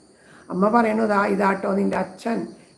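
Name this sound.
woman singing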